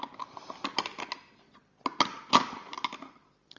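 Small plastic puzzle pieces clicking and tapping against a toy truck's clear plastic bed as they are fitted in by hand: a run of light, irregular clicks with a louder cluster a little after halfway.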